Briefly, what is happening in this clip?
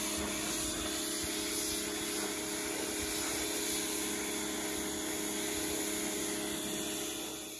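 Pressure washer running steadily: the motor and pump hum under the hiss of the water jet spraying onto a carpet mat.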